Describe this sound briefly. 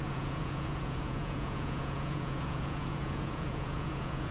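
Helicopter in flight: a loud, steady drone of engine and rotors with a strong low hum, unchanging throughout.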